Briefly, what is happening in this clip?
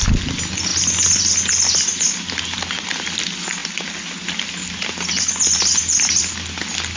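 Nestling songbirds giving thin, very high-pitched begging chirps in rapid bursts, with light rustling and a few soft thumps at the nest.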